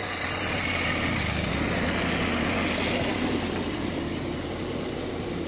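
Kubota U15-3 mini excavator's diesel engine running steadily as its arm and bucket dig into a manure pile, with a steady high hiss over the engine.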